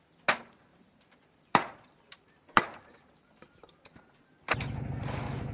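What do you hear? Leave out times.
Wood being chopped with a hand blade on a wooden block.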